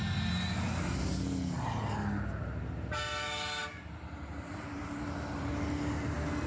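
Pickup and semi trucks passing on the road, engines and tyres running, with a short air-horn blast of under a second about two and a half seconds in. A single steady low tone holds through the second half.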